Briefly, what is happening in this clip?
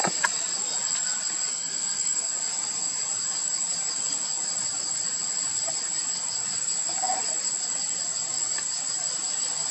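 Insect chorus: a steady shrill tone over a fast, pulsing high trill.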